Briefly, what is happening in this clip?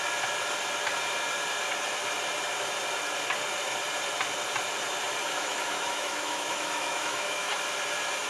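Electric meat grinder's motor running steadily while it pushes ground meat through the stuffing tube into sausage casing, with a few light clicks scattered through.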